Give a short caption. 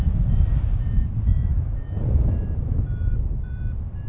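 Low wind rumble on the microphone.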